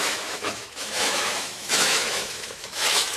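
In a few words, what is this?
footsteps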